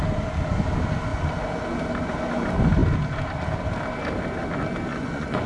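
Quickie power wheelchair driving on asphalt: its electric drive motors give a steady whine over the low rumble of the wheels on the pavement.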